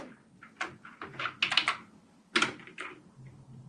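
Computer keyboard keys tapped several times, a handful of faint, separate clicks while lines of code are edited.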